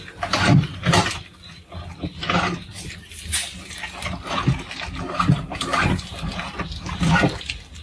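A crowd of mice scrabbling and scurrying over a glass tank and its wire mesh: irregular scratches and light knocks from their claws and bodies, loudest about half a second in.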